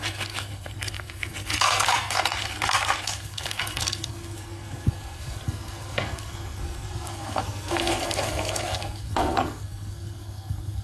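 Butter and olive oil sizzling in a frying pan as mussels, clams and squid go in, with hard shells clicking and clattering against the pan in bursts about one and a half to four and a half seconds in and again near the end, and one sharp knock about nine and a half seconds in.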